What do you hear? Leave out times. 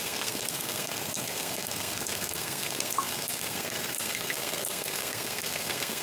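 Steady rain falling on a garden pond: an even hiss of rain with many irregular sharp splashes of single drops hitting the water.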